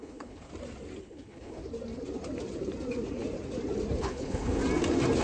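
Domestic pigeons cooing, faint at first and growing louder from about two seconds in.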